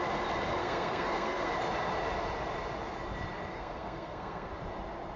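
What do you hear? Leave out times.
Freight train passing, its wheels running on the rails with a steady high-pitched ring over the rumble.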